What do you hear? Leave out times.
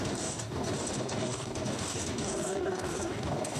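A fast, steady mechanical rattle, like a small machine running, with some steady tones under it.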